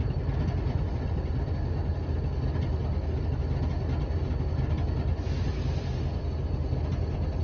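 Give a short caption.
BNSF 7876 diesel-electric locomotive idling.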